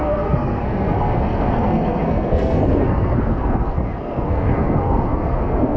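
Steady rush of water and rumble of a ride down a water slide, with wind noise on the microphone.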